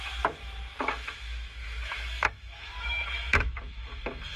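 Hockey sticks and puck clacking on the ice in front of the goal: about six sharp knocks spread over a few seconds, the loudest about three and a half seconds in, over a steady low rumble.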